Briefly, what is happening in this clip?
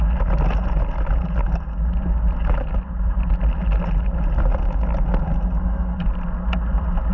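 Mountain bike riding down a dusty, rocky dirt trail: a steady heavy rumble of wind on the microphone and tyres on gravel, with scattered clicks and rattles from stones and the bike.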